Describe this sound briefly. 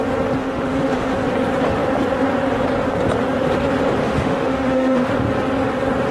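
A disturbed honey bee colony buzzing around its opened nest: a steady, even hum.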